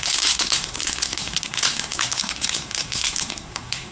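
Crinkling of a small snack wrapper being unwrapped by hand from a Goldilocks polvoron: a dense run of crackles for about two seconds, thinning to a few scattered crackles toward the end.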